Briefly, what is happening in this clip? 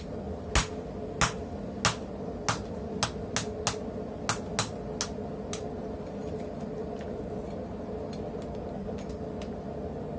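Hand hammer striking red-hot steel held in tongs on a steel block tool, forging out a punch: runs of sharp, ringing blows with pauses between them. A steady hum runs underneath.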